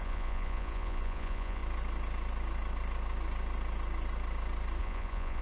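BMW N47 four-cylinder diesel engine idling steadily, with a fresh timing chain fitted.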